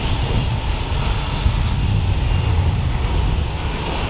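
Steady rumble and hiss of a coin-operated self-serve car wash bay with its wash system running while the paid time counts down.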